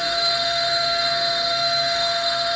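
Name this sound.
CNC spindle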